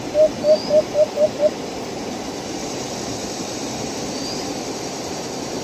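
White-eared brown dove calling: a run of about eight short, low hooting notes, speeding up as it goes, ending about one and a half seconds in. Two faint high chirps from another bird follow over a steady background hiss.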